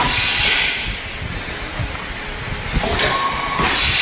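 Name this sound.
packaging machine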